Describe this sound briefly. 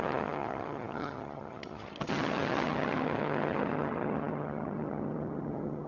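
Italian white rain aerial firework shell: the rumbling echo of its mortar launch.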